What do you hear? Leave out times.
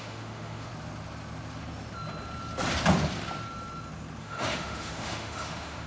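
Amrep automated side-loader garbage truck running at low speed, its diesel engine a steady low hum.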